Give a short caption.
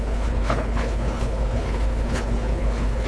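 Cardboard pack envelope being opened by hand and its contents slid out: faint scattered scrapes and clicks of card and paper over a steady low electrical hum.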